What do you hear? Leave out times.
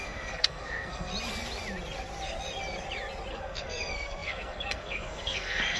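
Birds chirping: many short calls overlap throughout, over a low steady rumble, with a few sharp clicks.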